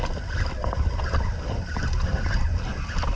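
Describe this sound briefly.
Wind rumbling on the microphone and water lapping around a fishing kayak, with scattered clicks and knocks of a spinning reel and rod being worked during a fight with a hooked fish.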